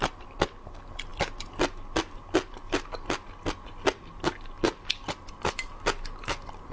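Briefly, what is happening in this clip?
Close-miked crunchy chewing of rehydrated gongcai (celtuce stem strips): a rapid, continuous run of crisp crunches.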